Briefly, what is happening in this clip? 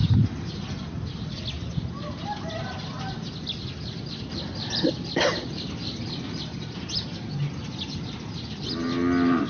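Outdoor birdsong, with many small chirps throughout.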